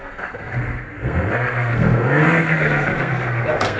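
Car engine running and revving, its pitch stepping up about one and a half seconds in and again a little later, then dropping back, with a sharp click near the end.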